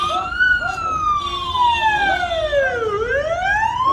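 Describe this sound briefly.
Vehicle siren on a slow wail.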